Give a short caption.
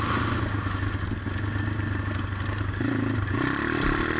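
A 140cc pit bike's single-cylinder four-stroke engine runs under way on a dirt track.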